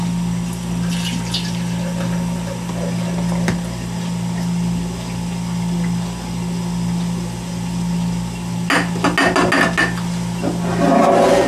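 A steady low hum, then a quick run of about six sharp clicks and knocks of hard objects about nine seconds in.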